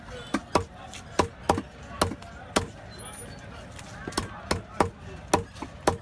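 Large curved knife chopping small trevally on a wooden stump block: a quick, irregular series of sharp knocks as the blade cuts through the fish and strikes the wood, about a dozen in all, with a short pause in the middle.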